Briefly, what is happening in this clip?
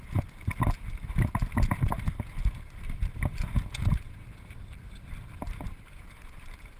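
Mountain bike ridden over a rough, stony grass trail.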